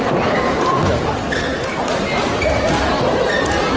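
A badminton rally in a large hall: several sharp hits of rackets on the shuttlecock, with footfalls on the court and voices in the background.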